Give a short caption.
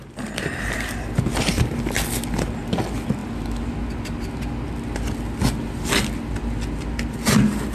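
A heavily taped cardboard box being cut and torn open by hand with a knife: crackling and tearing of packing tape and cardboard, broken by several sharp knocks of the box against a glass tabletop.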